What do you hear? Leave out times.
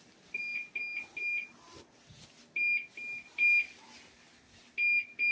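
Hospital bedside medical equipment alarm beeping.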